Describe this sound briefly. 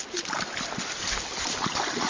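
A person wading through a shallow, rocky river, the water splashing around the legs with each step, over the steady rush of the current.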